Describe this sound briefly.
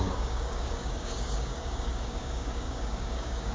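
A man snoring in his sleep.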